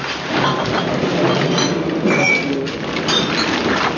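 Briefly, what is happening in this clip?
Glass bottles and other stored clutter clinking and knocking irregularly as they are shifted and lifted by hand, some clinks with a brief ring.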